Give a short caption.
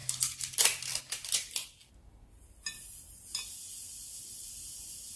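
Raw pork slices sizzling on a hot ridged grill plate.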